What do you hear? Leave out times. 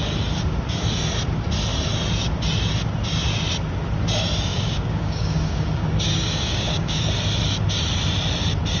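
Compressed-air paint spray gun spraying matte black paint.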